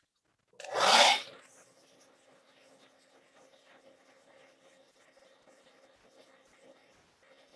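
An electric blow dryer switched on about half a second in, loud for under a second, then running steadily and faintly with a low hum, drying wet acrylic paint on canvas.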